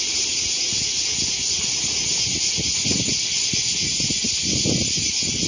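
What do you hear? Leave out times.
Insects drone in a steady, high-pitched hiss. Beneath it, the low running noise of a local electric train fades as the train pulls away.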